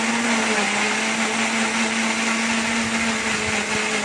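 Wonderman Nutritional Extractor personal blender motor running at a steady pitch, puréeing sliced ripe mango into a liquid purée.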